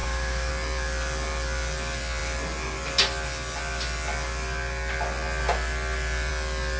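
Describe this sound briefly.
Corded electric dog grooming clippers running steadily while shaving a large dog's coat short. A few brief clicks cut through.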